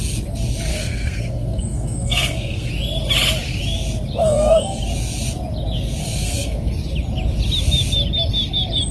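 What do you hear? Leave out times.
Great-tailed grackles and other park birds calling: scattered chirps, whistles and quick rattling trills over a steady low rumble.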